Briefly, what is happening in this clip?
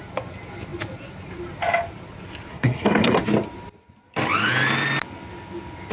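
Kitchen mixer grinder with a steel jar run briefly.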